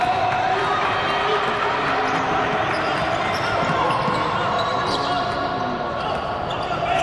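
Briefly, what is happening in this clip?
A basketball bouncing on a hardwood court, with players' and coaches' shouts echoing in a large, sparsely filled sports hall.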